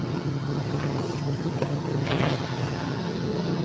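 Steady low electrical hum with background hiss, broken by a single short knock a little over two seconds in and a brief soft vocal sound, rising then falling, near the end.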